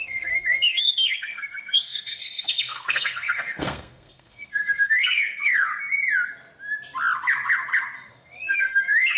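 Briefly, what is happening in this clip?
Caged white-rumped shama singing.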